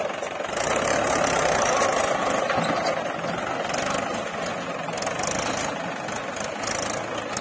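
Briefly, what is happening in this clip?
Diesel engines of a farm tractor and a JCB 3DX backhoe loader running.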